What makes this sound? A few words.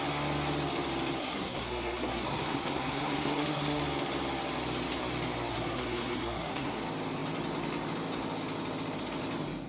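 toy chainsaw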